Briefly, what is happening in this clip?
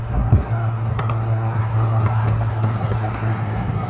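A few small metal clicks and a thump from a Lee single-stage reloading press as a cartridge case is set in the shell holder and the lever is taken in hand. Under them runs a steady low hum, like an engine running nearby.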